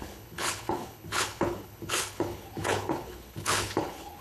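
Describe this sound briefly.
Large kitchen knife slicing banana blossom into thin shreds on a wooden chopping board.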